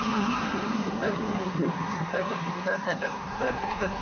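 Metal detector giving short, repeated beeps at one pitch as its search coil is swept over the ground, starting about a second in.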